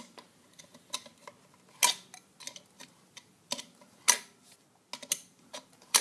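Irregular sharp metal clicks, one or two a second, of a small adjustable wrench working the bolt of the steel belly-band strap on an ECM blower motor as the band is loosened.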